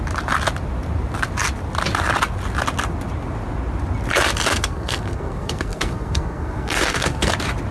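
Footsteps crunching in snow: a series of short, irregular crunches, loudest in clusters about four seconds in and near the end.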